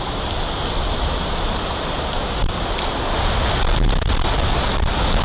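Severe windstorm gusting hard over the nest camera's microphone high in a pine tree: a loud, low, rumbling buffet of wind noise that grows stronger about three and a half seconds in.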